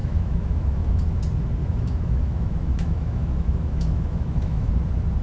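About eight light clicks, irregularly spaced, from a computer pointing device as a brush is tapped repeatedly onto an image, over a steady low hum.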